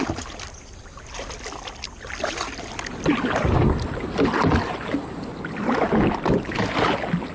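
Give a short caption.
Kayak paddle strokes.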